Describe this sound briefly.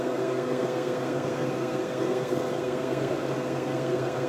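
Steady hum and fan noise from running bench test equipment.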